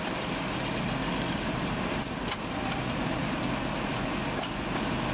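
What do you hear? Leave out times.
Fire truck's diesel engine running steadily under load at a fire scene.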